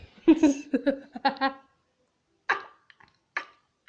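A person's voice in short bursts: a quick run of pitched syllables, then two short breathy puffs about a second apart.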